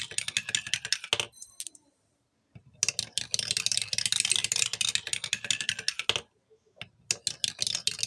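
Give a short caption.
Marbles clattering down a wooden spiral marble-run tree, one after another.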